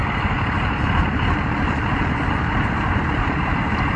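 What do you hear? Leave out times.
Tracked all-terrain vehicle's engine running under load as the vehicle works through broken river ice.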